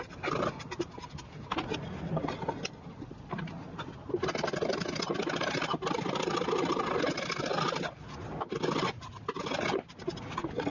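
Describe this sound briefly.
Brass-and-steel infill mitre plane cutting shavings from a thin wooden board: runs of rasping, scraping strokes with sharp clicks, broken by short pauses between passes.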